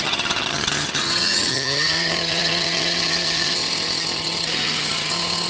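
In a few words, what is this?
disc cutter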